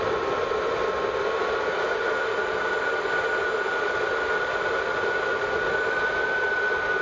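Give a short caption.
Model jet turbine whining steadily in flight, its pitch drifting down and up with the throttle, over a constant rush of airflow on an onboard camera.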